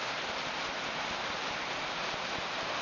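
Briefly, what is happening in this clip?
Heavy rain pouring down in a strong storm: a loud, dense, even hiss that holds steady without letting up.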